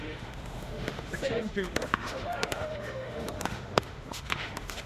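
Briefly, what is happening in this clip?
Scattered sharp pops of pickleball paddles striking hard plastic balls, with balls bouncing on the hard court, over background chatter of voices.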